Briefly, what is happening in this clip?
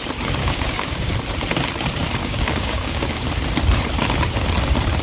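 Heavy rain falling steadily, a dense patter of drops.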